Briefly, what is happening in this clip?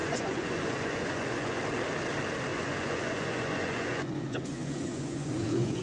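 Gravity-feed compressed-air paint spray gun hissing steadily while spraying.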